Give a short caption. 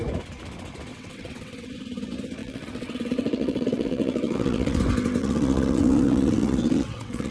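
Yamaha YZ250 two-stroke dirt bike engine being ridden, the throttle opening and closing.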